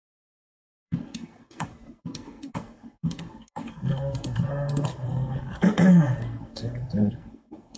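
Computer mouse clicks and keyboard keystrokes, short and irregular, with a low wordless voice sounding for a few seconds in the middle.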